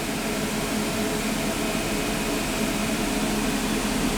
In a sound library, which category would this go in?
Sound effects > Other mechanisms, engines, machines